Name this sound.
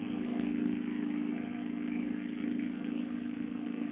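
generator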